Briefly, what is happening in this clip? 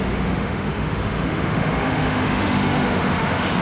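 Highway traffic driving past: diesel trucks, car carriers among them, with motorcycles and cars, engines running over steady tyre noise.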